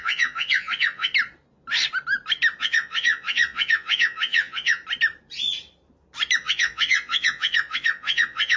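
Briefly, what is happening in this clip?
Female cockatiel calling.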